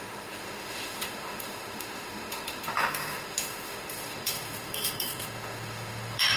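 Scattered light clinks and scrapes of a fork against glass dishes as mashed banana is scraped off a glass plate into a glass mixing bowl, with a sharper clink near the end.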